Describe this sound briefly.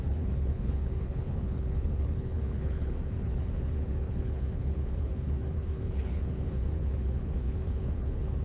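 Cabin noise of a Mitsubishi (Bombardier) CRJ-700 regional jet on approach, heard at the window. It is a loud, steady, deep rumble of airflow and its General Electric CF34 turbofans, with a steady hum running through it.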